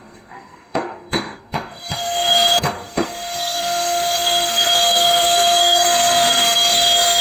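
CNC wood router's spindle running with a steady whine, the bit cutting into a wooden door panel, growing louder from about two seconds in. Before that, a few sharp clicks.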